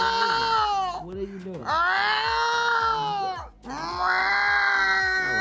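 A woman's voice imitating a cat in heat: three long, drawn-out yowls, each rising and then falling in pitch, with short breaths between them.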